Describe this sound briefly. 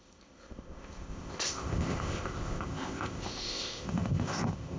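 Leather and hand tools being handled on a cloth-covered workbench: rustling and scraping with scattered taps and knocks.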